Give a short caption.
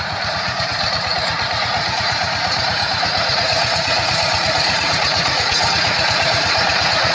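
A 14 hp single-cylinder diesel engine on a walk-behind power tiller runs under load while tilling soil, with a steady, fast firing rhythm that grows gradually louder.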